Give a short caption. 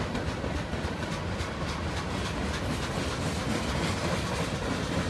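Freight cars of a mixed manifest train (tank cars, covered hoppers, boxcars and gondolas) rolling past, their steel wheels clicking steadily over the rail joints, with occasional high wheel squeal.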